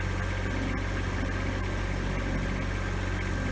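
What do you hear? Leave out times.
Tractor engine running steadily under way, with no change in speed or pitch.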